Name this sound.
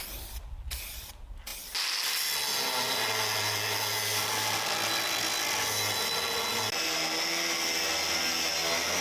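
angle grinder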